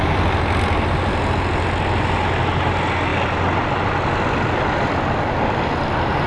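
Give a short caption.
Airbus H135 helicopter hovering low and setting down, its twin turbine engines and rotors running steadily.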